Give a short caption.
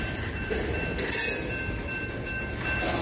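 Freight cars rolling slowly across a road grade crossing: a low rumble of wheels on rail.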